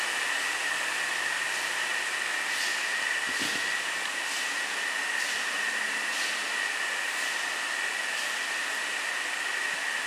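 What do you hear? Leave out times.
Steady hiss with a constant high-pitched whine, broken by a few faint clicks and three soft thumps.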